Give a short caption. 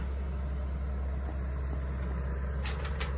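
Caterpillar E120B hydraulic excavator's diesel engine running steadily as the machine digs mud.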